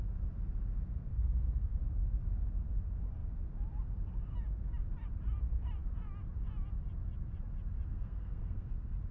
Molo, Punto Franco Nord, Trieste, Italy - train nearby